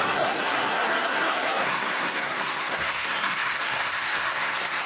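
Studio audience applauding: steady, loud clapping from a large crowd that eases off slightly toward the end.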